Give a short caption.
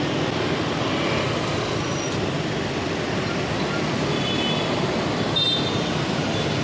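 Steady street traffic noise from motorbike engines and tyres on the road.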